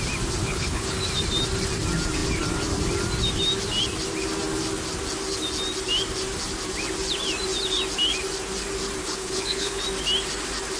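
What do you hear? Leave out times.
Evening insect chorus: a steady, fast, high chirring of crickets.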